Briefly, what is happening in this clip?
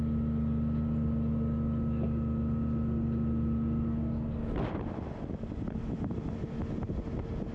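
Mercruiser 4.3 V6 sterndrive engine running steadily under way, its misfire cured by a replacement ignition coil.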